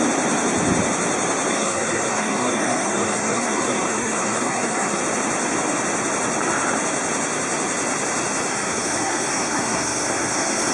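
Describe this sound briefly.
Cicadas singing.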